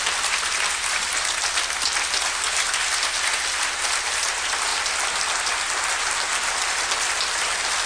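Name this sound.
applause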